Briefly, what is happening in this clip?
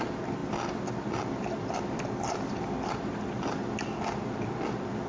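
Close-miked chewing of fermented skate and kimchi.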